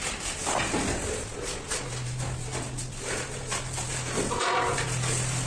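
A few short animal calls, the loudest about four and a half seconds in, over a low steady hum that starts about two seconds in.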